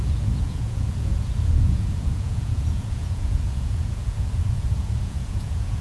Summer Storm in Valencia
Sound hunter from Valencia, Spain